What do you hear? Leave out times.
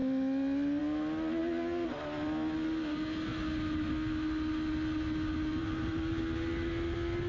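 2007 Yamaha R6's inline-four engine heard onboard at race speed, its pitch climbing under acceleration and falling again as the throttle is eased, several times over.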